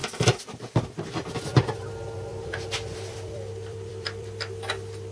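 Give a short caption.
Glued wooden parts and metal F-style bar clamps being handled on a workbench: scattered clicks and knocks as the pieces are set in place and the clamps' jaws are slid up and their screw handles tightened.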